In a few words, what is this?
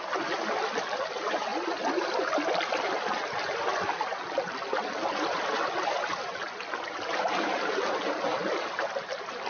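sea waves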